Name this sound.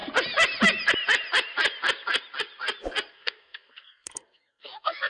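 laughter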